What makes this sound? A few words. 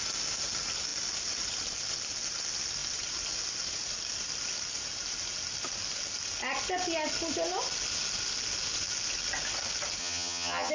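frying onions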